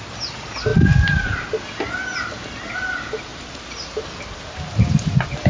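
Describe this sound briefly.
A wooden spoon knocking and scraping in a clay pot of hot oil over a wood fire.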